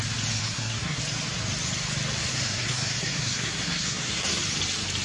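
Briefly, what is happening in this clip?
Steady low engine hum over an even hiss of outdoor background noise.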